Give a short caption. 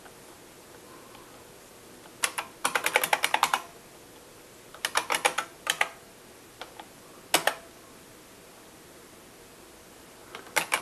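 Typing on a computer keyboard.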